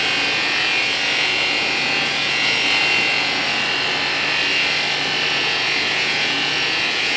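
Electric animal clippers running steadily, cutting through a llama's thick fleece.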